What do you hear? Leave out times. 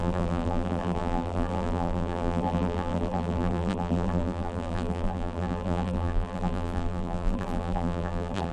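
Bus cruising at highway speed, heard from inside the cabin: a steady engine drone over deep road rumble, with a few faint rattles.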